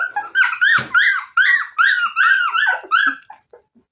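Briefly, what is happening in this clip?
Young puppies whining and squealing in short, high-pitched cries while they eat, with wet smacking sounds mixed in. The cries come in bouts.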